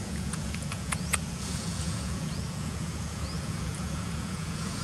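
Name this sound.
ambient noise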